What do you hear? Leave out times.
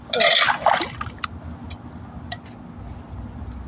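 Rake prongs scraping and grinding against a metal mesh storm-drain grate in a series of short strokes, working debris out of the clogged drain.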